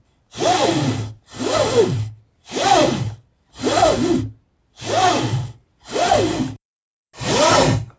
Sound effects > Objects / House appliances
Rope - Shearing
A rope making a shearing noise. * No background noise. * No reverb nor echo. * Clean sound, close range. Recorded with Iphone or Thomann micro t.bone SC 420.
sheriff, pulled, lasso, cord, pull, cowboy, movement, drawn, ropes, push, handsaw, line, rush, rigging, hang, nautical, western, draw, cordage, net, pulling, boat, shear, shearing, fisherman, string, whoosh, saw, pushing, rope